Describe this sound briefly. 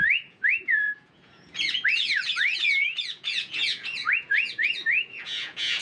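Indian ringneck parakeets calling: a few short rising chirps.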